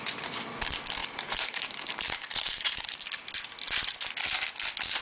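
Foil trading-card pack wrapper crinkling and tearing as it is opened and handled, a dense run of irregular crackles starting about a second in.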